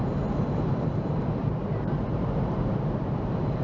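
Steady engine and airflow noise inside an airliner cabin in flight.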